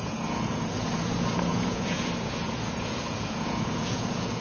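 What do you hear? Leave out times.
Insects chirring steadily in a high, even drone.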